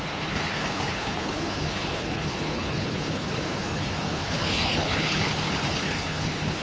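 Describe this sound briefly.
Boeing 737 jet engines running at taxi power as the airliner rolls along the taxiway.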